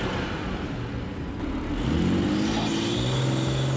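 BMW B58 3.0-litre turbocharged straight-six running just after start-up, drawing through an aftermarket aluminium cold air intake with the factory intake silencer removed. The revs drop back at the start, run lower for a moment, then rise about halfway through and hold there.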